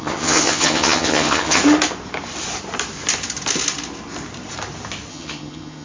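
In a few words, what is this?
kibble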